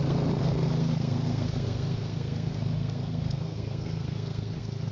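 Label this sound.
engine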